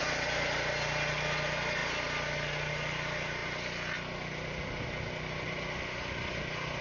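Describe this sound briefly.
The engine of a Junior Peterson swingblade sawmill running steadily while the mill saws a board.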